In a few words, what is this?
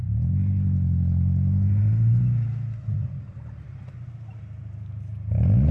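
car engine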